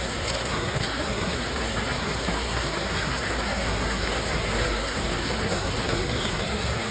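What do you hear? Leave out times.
Torrential rain pouring down on a flooded road and paving, a steady hiss.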